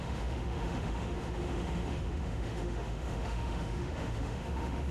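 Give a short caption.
Tosaden streetcar running, heard from inside the car: a steady low rumble of wheels on rail and traction motor, with a faint steady whine.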